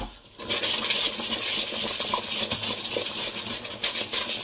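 Wooden spoon stirring a white sauce in a stainless steel saucepan, scraping round the pan in a steady scratchy rustle. A soft low bump comes at the very start.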